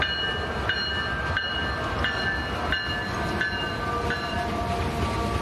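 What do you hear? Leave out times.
Freight train cars rolling past over the rails, with a steady rumble and rail-joint clicks.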